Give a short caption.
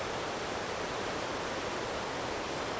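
Waterfall rushing, a loud, steady, even noise of falling water.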